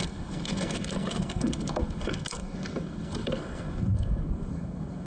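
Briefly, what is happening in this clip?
Fishing gear being handled in a plastic kayak: scattered clicks and knocks of the landing net and rod against the hull.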